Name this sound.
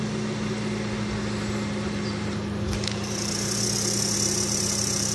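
rattlesnake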